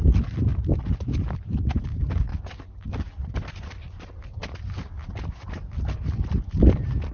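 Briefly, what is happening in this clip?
Running footsteps coming down steep stair steps laid between old rail tracks.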